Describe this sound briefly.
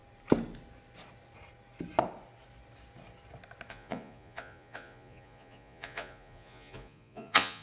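CNC router spindle running with a steady high whine as its bit hollows a round yew blank.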